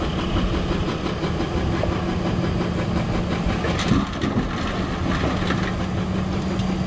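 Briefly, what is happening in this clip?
Diesel engines of a Cat 320D excavator and a dump truck running steadily at low revs.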